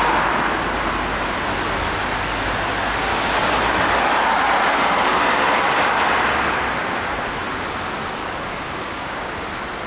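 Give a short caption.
Street traffic: cars driving past, the noise swelling and fading as each goes by over a steady background of traffic.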